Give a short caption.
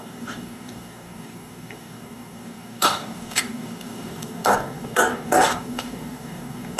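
Metal spoon clinking against a stainless steel bowl while ceviche is spooned out: about nine sharp, short clinks at irregular intervals.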